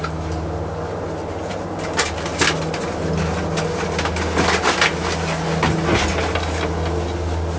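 A steady low hum with a scatter of sharp clicks and taps, most of them between about one and a half and six and a half seconds in.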